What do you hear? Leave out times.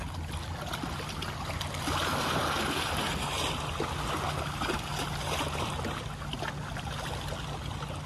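Motorboat engine running with a steady low drone, its pitch shifting slightly a couple of times, over the wash and lapping of water.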